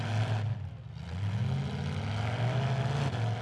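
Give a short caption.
Several demolition derby car engines running loud, their revs rising and falling again and again as the drivers accelerate and back up.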